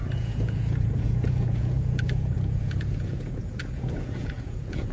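Car driving slowly over a dirt road, heard from inside the cabin: a steady low rumble of engine and tyres, with a few light clicks and knocks from gravel and the rough surface.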